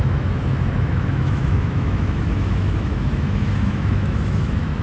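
Steady low rumbling background noise with a faint hiss above it and no distinct event.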